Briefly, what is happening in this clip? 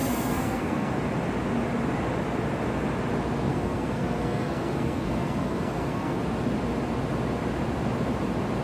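Steady hum and rumble of Shinkansen trains standing at the platforms in an enclosed station hall, with no pass-by or departure.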